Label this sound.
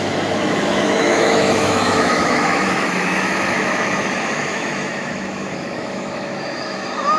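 bus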